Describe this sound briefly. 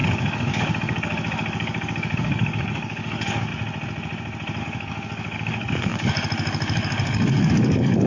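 Diesel engine of a small self-propelled wheat reaper running steadily as it cuts the crop.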